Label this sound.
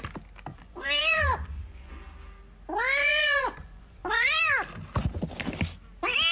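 kitten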